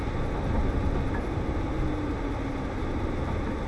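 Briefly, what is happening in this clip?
Scania S520's V8 diesel engine running in the cab at low road speed, its hum rising and falling.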